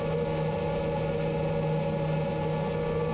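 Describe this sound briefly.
Engine and propeller of a small aircraft running steadily in flight.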